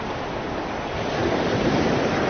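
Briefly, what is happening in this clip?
Ocean surf.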